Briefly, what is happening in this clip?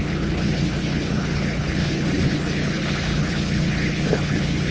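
Woodmizer LT15GO portable sawmill's gas engine running steadily under load while its band blade cuts through a log.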